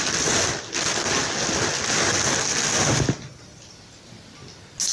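Thin plastic carrier bag rustling and crinkling as a hand rummages in it, for about three and a half seconds. Near the end come a few sharp clicks as a drinks can's ring-pull is worked.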